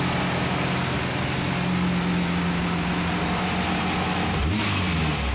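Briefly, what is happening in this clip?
Fuel-injected GM 3.1L V6 running with its electric radiator fan blowing.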